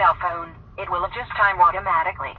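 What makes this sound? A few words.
dashcam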